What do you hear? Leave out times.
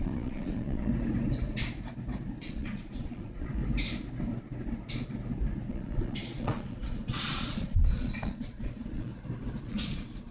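Colored pencil rubbing and scratching across paper in shading strokes, over a steady low background hum.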